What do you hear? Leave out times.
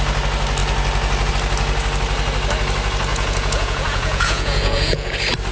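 Thaco truck's diesel engine running steadily under load as it hauls an overloaded stack of acacia logs over rough ground.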